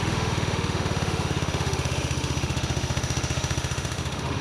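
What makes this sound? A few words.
lawn tractor engine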